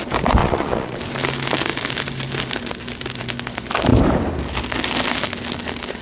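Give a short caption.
Crushed gym chalk, partly dyed, squeezed and crumbled by hand into a gritty mass.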